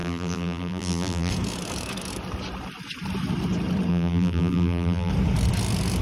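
Boat engine running steadily at low speed with a constant hum, dipping briefly about halfway through.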